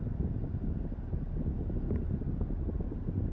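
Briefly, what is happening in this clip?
Steady low road and wind rumble inside a car.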